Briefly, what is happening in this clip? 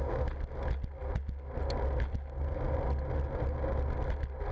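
Heavy wind and road rumble on a bike-mounted action camera while riding, with scattered clicks and rattles from the bike.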